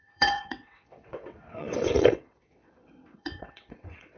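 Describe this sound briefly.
A metal spoon clinks against a porcelain soup bowl several times, and the bowl rings briefly after some of the strikes.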